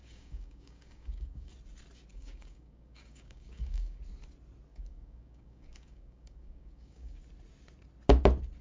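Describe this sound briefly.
Hands handling and stacking Panini Prizm trading cards on a tabletop: scattered light taps, slides and rustles.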